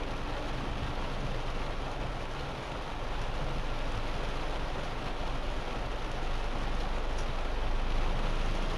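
Heavy rain pelting a car's windshield and roof, heard from inside the cabin as a steady dense hiss, with the low rumble of the moving car underneath.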